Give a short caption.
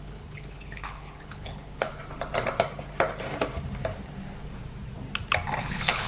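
Milk poured from a carton into a milk frother jug: a few handling clicks of the lid and carton first.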